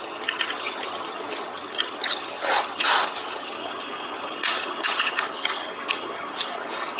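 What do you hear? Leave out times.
Scattered light clicks, taps and short scrapes of a plastic Bluetooth speaker housing and its circuit-board base being handled and fitted back together.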